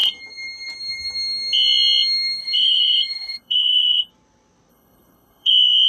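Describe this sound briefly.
Wheelock fire alarm horns (NS horn-strobe and AS horn, synchronized) sounding the temporal-3 evacuation pattern.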